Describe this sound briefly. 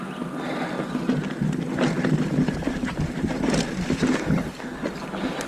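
Mountain bike ridden over a rough dirt trail: a steady rumble of tyres on the ground with irregular rattles and knocks from the bike as it goes over bumps.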